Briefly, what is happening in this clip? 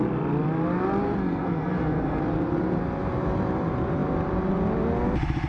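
Motorcycle engines running under way, picked up by onboard cameras. The pitch climbs as the bikes accelerate and drops back at gear changes.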